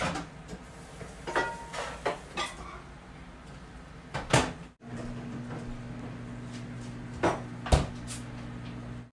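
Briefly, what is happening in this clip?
Kitchen clatter: irregular clinks and knocks of dishes, utensils and cupboard doors being handled at a counter and sink.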